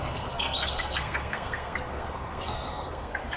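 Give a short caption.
Songbirds chirping and whistling throughout.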